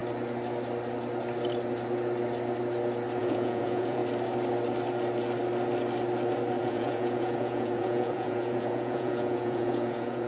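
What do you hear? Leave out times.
A few light clicks of handling.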